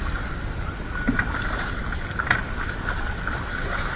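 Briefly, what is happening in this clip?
Wet fish being picked through and sorted by hand on a plastic tarp: a few scattered rustles and taps, over a steady low rumble and a faint steady high whine.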